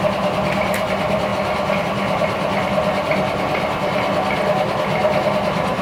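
A steady machine drone, like a small motor running, with one sharp click about a second in as the attendant handles the air rifle.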